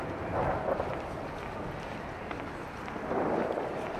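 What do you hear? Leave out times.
Fireworks booming in the distance.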